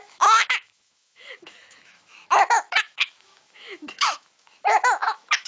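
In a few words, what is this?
baby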